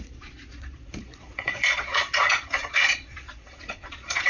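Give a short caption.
Small plastic toy packaging handled and opened by hand: bunches of crisp crinkles and little plastic clicks.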